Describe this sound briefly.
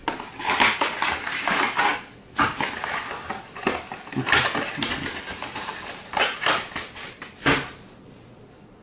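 Foil-wrapped trading card packs and cardboard boxes being handled on a table: a busy run of rustling and sharp wrapper noise, with many light knocks as packs are pulled from the boxes and set down in stacks.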